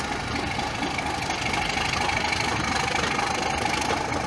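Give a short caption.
Heritage passenger train hauled by a Class 31 diesel, heard from a coach window: the coach wheels rumble and click over rail joints, with a steady thin whine.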